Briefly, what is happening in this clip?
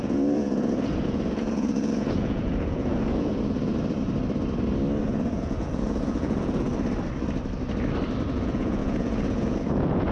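Dirt bike engine running as it is ridden, its pitch rising and falling again and again as the throttle opens and closes.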